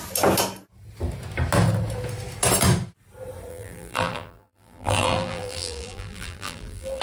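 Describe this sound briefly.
Kitchen utensils being handled: scattered clicks and knocks of metal tongs, a tawa and pots on a gas stove.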